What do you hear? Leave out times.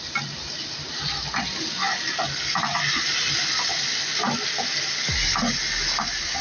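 Chicken steak frying in butter and oil in a pan.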